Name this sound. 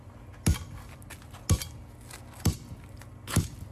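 knocking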